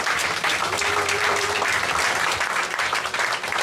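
Theatre audience applauding, a dense, steady spatter of many hands clapping at once.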